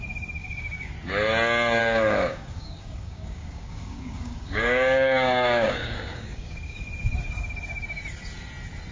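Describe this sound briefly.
Cattle mooing.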